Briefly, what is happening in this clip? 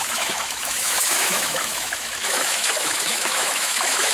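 Stream water trickling and splashing, with irregular louder splashes throughout.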